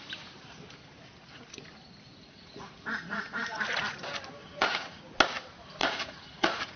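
A wooden club pounding a bamboo stake into wet ground: five sharp, loud blows evenly spaced a little over half a second apart, starting about four and a half seconds in.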